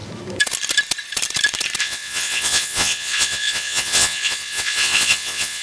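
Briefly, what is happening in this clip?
Rapid, irregular small clicks and rattles of screws and plastic parts being handled while a hologram fan's wing is fitted and screwed onto its hub, over a faint steady high tone.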